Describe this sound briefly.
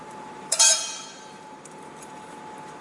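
A metal spoon clinking and tapping against a stainless steel mixing bowl a few times.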